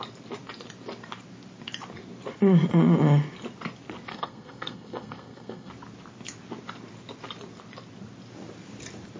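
Close-miked chewing of tender hibachi steak, with small wet mouth clicks and a fork picking at food in an aluminium foil pan. About two and a half seconds in there is a short vocal sound from the eater, the loudest part.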